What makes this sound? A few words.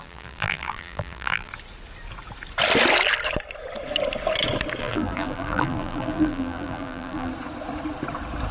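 water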